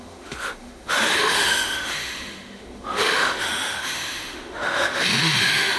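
A lioness character's vocal snarls: three harsh, breathy snarls about a second long each, the last with a growl in it.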